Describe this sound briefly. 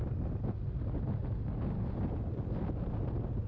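Wind rushing over the microphone of a motorcycle-mounted camera at road speed, over the low steady hum of the motorcycle's engine.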